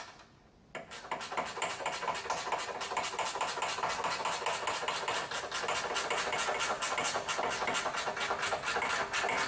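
Ratchet wrench running nuts down onto threaded mounting studs, a fast, continuous run of clicks that starts about half a second in and stops shortly before the end, followed by a couple of single knocks.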